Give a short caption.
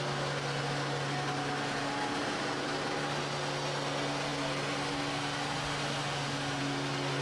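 Vintage Hoover Caddy upright vacuum cleaner running steadily on carpet: a constant motor hum under a rush of airflow hiss. The low hum swells and eases a little now and then as the machine is pushed back and forth.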